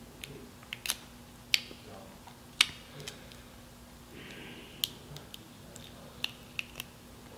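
Crab shell cracking and snapping as it is broken apart and picked at by hand: about a dozen sharp, irregular clicks, with a short rustle about four seconds in.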